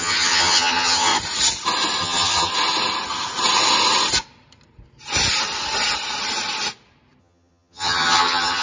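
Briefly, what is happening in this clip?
Compressed-air blowgun blasting in three long bursts, blowing debris out of the spark plug wells so it doesn't fall into the cylinders when the plugs come out.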